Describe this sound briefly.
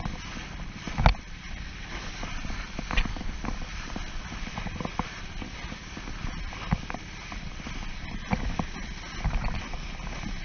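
Wind buffeting and water spray rushing past an action camera on someone towed on a board behind a boat, with the board knocking over the chop.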